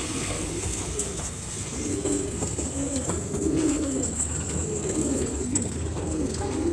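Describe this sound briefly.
A flock of German long-distance racing pigeons cooing continuously, many low, wavering coos overlapping.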